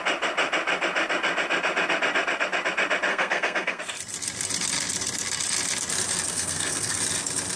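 Wilesco model steam tractor's steam engine running, its exhaust puffing in rapid, even beats. About four seconds in the sound changes to a softer, steadier running.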